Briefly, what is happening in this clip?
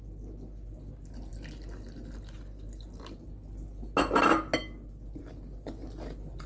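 A fork stirring flour and egg in a glass bowl.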